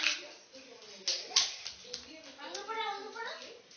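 A few sharp smacks in the first two seconds, the loudest about one and a half seconds in, then a young child's voice rising and falling in pitch.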